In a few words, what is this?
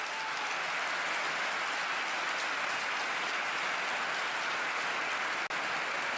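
applause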